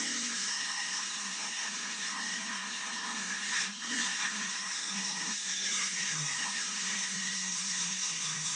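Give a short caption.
Dremel rotary tool spinning a wire brush against a rusty tin box lid.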